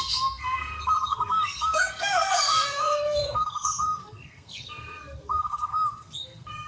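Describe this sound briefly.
Zebra dove (perkutut) calling from its cage.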